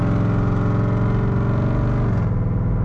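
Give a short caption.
Dodge Dakota R/T's 5.9-litre V8 engine and exhaust heard from inside the cab while driving, pulling steadily under throttle.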